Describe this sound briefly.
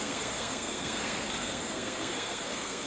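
Storm wind and rain blowing steadily across a moored sailboat, with a thin, high whistle running through the rush of noise, as wind whistles in the rigging.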